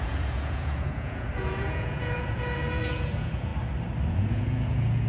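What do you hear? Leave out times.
Semi-truck air horns sounding chords of several notes in repeated blasts.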